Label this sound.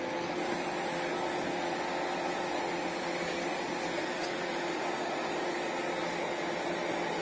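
tractor engine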